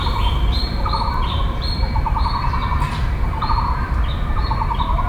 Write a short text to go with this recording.
Sitting in the park, Construction noise, Birdsong, Insects sound, Aircraft flying through, Binaural recordings